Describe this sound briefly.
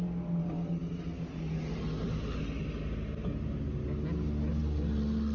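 Car engines passing one after another.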